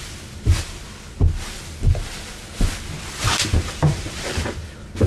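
Footsteps climbing stairs covered in bubble wrap: a dull thud roughly every three quarters of a second, with one sharper crack about three and a half seconds in.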